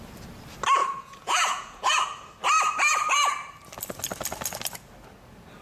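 A crow giving six short barking calls in quick succession, a dog-like "wan wan". They are followed by a second-long run of quick sharp clicks.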